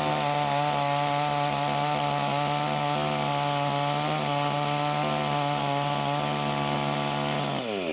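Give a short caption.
Two-stroke petrol chainsaw running at high revs with its chain cutting through a log; the engine note wavers slightly as the cut loads it.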